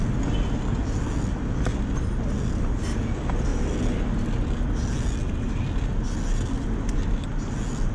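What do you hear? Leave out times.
Steady wind rush and road rumble from riding a bicycle along a city street, with traffic around.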